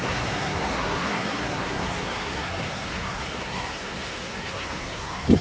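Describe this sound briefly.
Street ambience with a motor vehicle's engine humming nearby.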